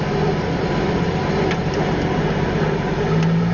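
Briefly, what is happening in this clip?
Nissan R32 Skyline's turbocharged RB20DET straight-six running at low revs through a 3-inch turbo-back exhaust as the car rolls slowly.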